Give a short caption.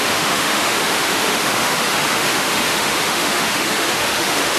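A steady, even rushing noise with no distinct sounds standing out of it.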